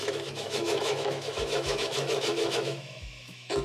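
Cauliflower florets being shaken in an air fryer basket: a quick, even rattling and scraping of the pieces against the basket, several strokes a second, that stops about three seconds in, followed by a single knock near the end.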